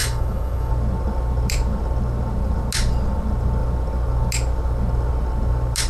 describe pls
Sound effects > Objects / House appliances
A spinbrush electric toothbrush turning on and off. Not working.